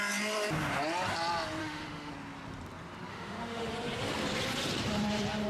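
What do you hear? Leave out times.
Ferrari 360 Spider's V8 engine revving hard as the car accelerates. Its pitch climbs and falls back several times through the gear changes.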